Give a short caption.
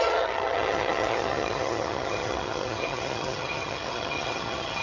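Norfolk Southern diesel freight locomotive's multi-chime air horn.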